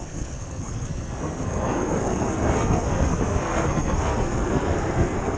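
Mountain-bike tyres rolling fast over a loose dirt-and-gravel downhill trail, with wind buffeting the action camera's microphone: a continuous rumble that grows louder and rougher from about one and a half seconds in and eases near the end.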